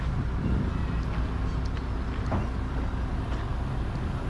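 FAW JH6 heavy truck hauling a 75-ton excavator on a lowboy trailer, rolling slowly past with a steady low diesel rumble.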